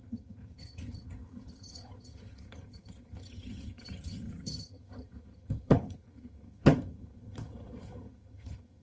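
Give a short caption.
A kitten playing with a wand cat toy: soft rustling and light ticks as it bats at the string and tinsel.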